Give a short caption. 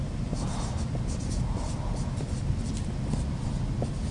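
Dry-erase marker writing on a whiteboard: a quiet run of short, high-pitched strokes in quick succession.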